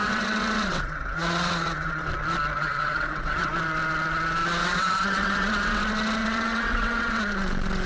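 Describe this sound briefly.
Go-kart engine heard from on board at racing speed, its pitch climbing steadily on the straights and dropping sharply several times as it slows for corners.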